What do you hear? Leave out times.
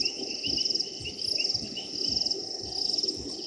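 Night chorus of crickets and other insects: a steady, evenly pulsing high chirring, with stretches of rapid trilling just below it that start and stop.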